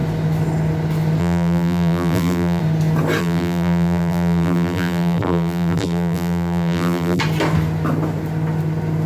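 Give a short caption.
Steel spoon scraping and knocking against a coated frying pan while fried rice is stirred and tossed.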